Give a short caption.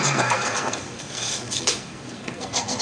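A coin scraping the coating off a scratch-off lottery ticket in rapid back-and-forth strokes.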